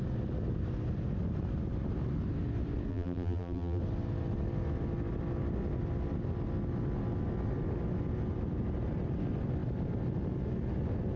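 Suzuki SV650's V-twin engine running at a near-steady pitch while riding, under a loud, steady low rumble.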